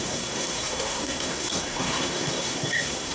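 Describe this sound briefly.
A few faint taps and clicks of a dry-erase marker drawing on a whiteboard.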